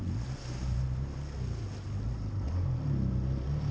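Two-stroke engine of a 2000 Sea-Doo GS personal watercraft running under way, its pitch dipping and rising unevenly, with water rushing along the hull.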